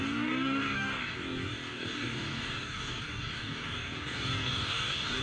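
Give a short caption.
KTM 450cc motocross bike's single-cylinder four-stroke engine running hard through soft sand, rising and falling with the throttle.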